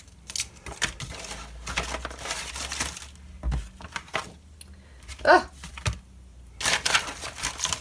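Paper sheets of alphabet stickers rustling and crinkling as they are picked up, flipped and shuffled, with scattered light taps; the handling gets louder near the end.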